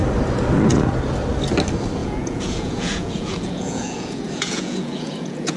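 Steady wash of water and wind noise around a kayak beside a bridge pillar, broken by a few sharp knocks and clicks of gear against the hull as a landing net is lifted.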